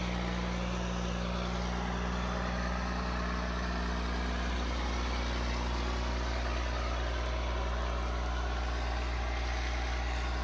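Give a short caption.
Cat C7 inline-six diesel engine of a Ford F750 truck idling steadily.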